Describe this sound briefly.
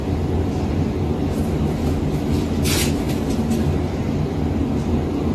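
Paper towel rustling and brushing in short scattered bursts as it is wiped around the rim of a freshly poured acrylic painting, over a steady low hum.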